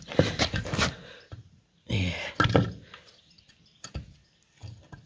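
Knocks and clunks of tools and parts being handled, in two short clusters, then a single sharper knock about three and a half seconds in.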